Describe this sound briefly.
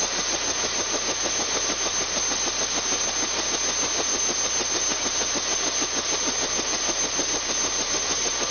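UH-1 Huey helicopter's turbine engine running steadily: a constant rushing noise with a steady high whine.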